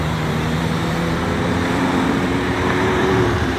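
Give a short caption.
B-class tram pulling away, its traction motors giving several low tones that rise slowly as it gathers speed, over steady road noise.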